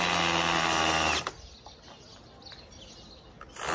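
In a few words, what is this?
drill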